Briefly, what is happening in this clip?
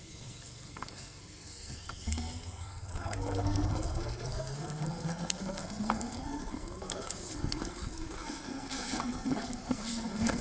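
Homemade airlift (mammoth) pump in a pond: air bubbles gurgle up the submerged drain pipe with a wavering tone that rises in pitch.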